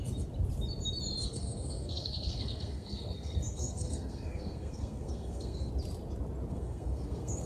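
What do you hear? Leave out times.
Woodland songbirds singing and calling, many short high chirps and trills from several birds, over a steady low rumble.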